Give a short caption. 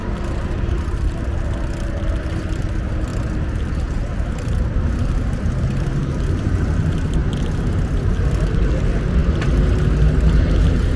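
Steady low rumble of road traffic mixed with wind on the microphone while cycling.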